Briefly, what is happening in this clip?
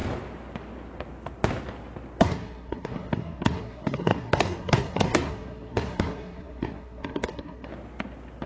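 Fireworks display.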